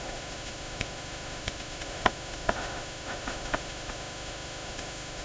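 Underwater ambience picked up by a camera in its housing: a steady low rumble and hiss with scattered, irregular faint clicks and crackles.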